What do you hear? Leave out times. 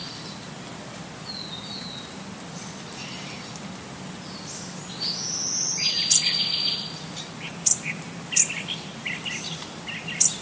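Birds singing and chirping.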